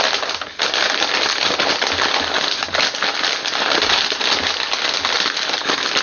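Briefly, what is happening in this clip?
Sheets of advertising-flyer paper being crumpled by hand into a tight ball: a dense, continuous crackling.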